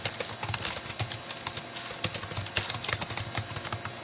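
Typing on a computer keyboard: a quick, irregular run of faint keystroke clicks.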